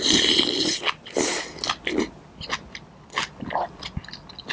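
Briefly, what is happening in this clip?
Close-miked eating.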